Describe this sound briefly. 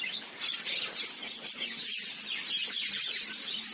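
Budgerigars chattering continuously in quick, high twittering warbles.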